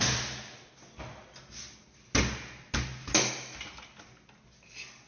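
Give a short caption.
Toilet stall door being pushed, swung and shut: a series of sharp bangs and latch clatters.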